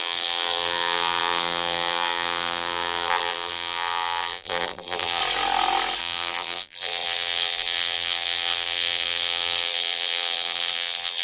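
Handheld power saw running as it cuts away the back of a baseboard's mitred end, stopping briefly twice, about four and a half and six and a half seconds in.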